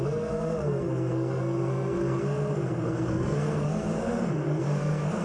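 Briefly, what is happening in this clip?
Four brushless motors of a 5-inch FPV racing quadcopter (T-motor Velox 2207.5, 2550 kV, spinning Gemfan Hurricane 5143 props), heard from its onboard camera: a loud whine whose pitch rises and falls with the throttle.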